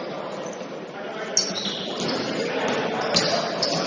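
Basketball game on an indoor court: a ball bouncing sharply a few times, the strongest two bounces about half a second apart near the end, with short high squeaks from shoes on the floor over the murmur of players' voices.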